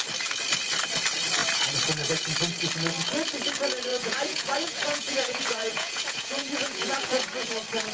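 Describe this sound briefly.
A small group of spectators clapping steadily and continuously.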